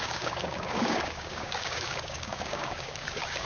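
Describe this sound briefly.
Running water flowing and splashing, with irregular gurgles and small splashes throughout.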